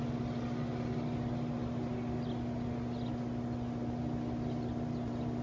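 Steady low machine hum with a constant pitched drone and no change in speed, with a few faint, short high chirps in the background.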